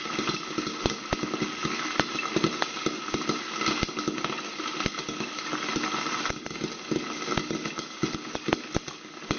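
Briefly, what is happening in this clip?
Popcorn kernels popping in hot oil in a pan under a glass lid: a quick, irregular run of pops over a steady sizzle.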